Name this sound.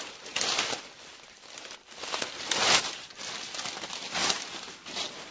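foliage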